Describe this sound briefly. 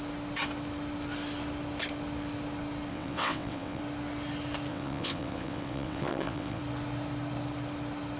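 Concrete blocks being set and a steel trowel knocking and scraping on block and mortar: about a dozen sharp knocks and a few short scrapes.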